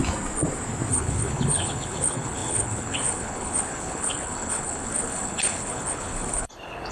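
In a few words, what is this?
insect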